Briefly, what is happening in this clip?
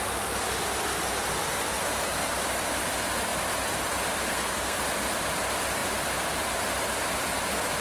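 Creek water rushing over rock ledges in whitewater rapids, a steady, unbroken rush.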